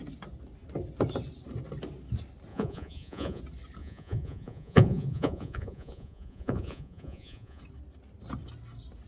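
Irregular clicks and knocks of a hard plastic washing-machine pump section being handled and fitted into the machine's base, with one loud knock about four and a half seconds in.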